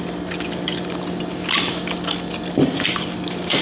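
Close-miked chewing of cooked octopus head: short wet mouth clicks and smacks every half second or so.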